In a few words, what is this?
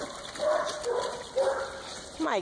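dog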